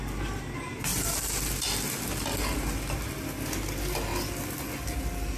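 Malpua batter pancakes sizzling in oil on a nonstick tawa, with a few sharp clicks and short scrapes of steel tongs against the pan as they are turned over, most of them in the first half.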